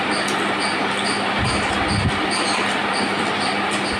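Eating with the fingers from steel plates: rice being mixed and picked up by hand, over a steady hiss with a low hum, and two dull low thumps about one and a half seconds in, half a second apart.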